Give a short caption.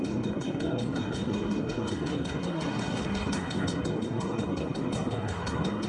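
Freight train tank cars rolling past over the rails: a steady rumble and rattle of wheels and running gear.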